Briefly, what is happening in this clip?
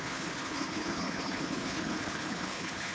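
Light keel roll forming machine running, galvanized steel strip feeding through its forming roller stations: a steady mechanical hum and rattle.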